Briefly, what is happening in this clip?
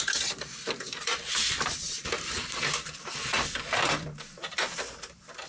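Plastic housing of an HP LaserJet 1022 printer scraping and knocking against a wooden shelf as it is turned around by hand, with irregular clicks and short rubbing sounds.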